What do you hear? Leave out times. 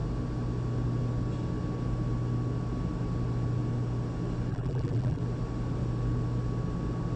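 Steady drone of running industrial machinery: a deep, even hum with a faint high whine above it.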